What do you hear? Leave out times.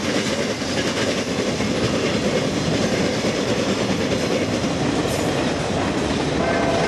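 A freight train of tank cars rolling past close by, wheels clacking over the rail joints.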